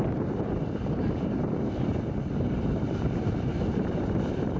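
Claas Lexion 530 combine harvester running steadily while harvesting wheat: a loud, unbroken low rumble of engine and threshing machinery.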